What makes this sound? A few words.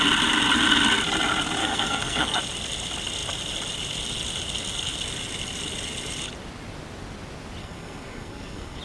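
water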